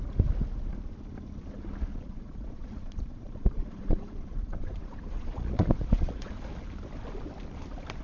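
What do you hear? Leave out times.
Wind buffeting the microphone and water splashing against the hull of an inflatable boat moving through the sea.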